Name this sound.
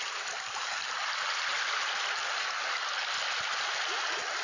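running water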